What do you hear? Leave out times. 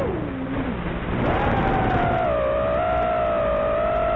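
Racing quadcopter's brushless motors whining, the pitch rising and falling with throttle.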